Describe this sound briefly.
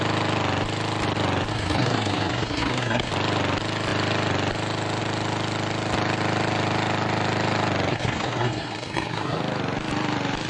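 Gasoline-engine balloon inflator fan running steadily, blowing air into a hot air balloon envelope during cold inflation.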